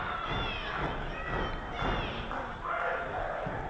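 Live audience members shouting and calling out in a small hall, with dull thumps from the wrestling ring underneath.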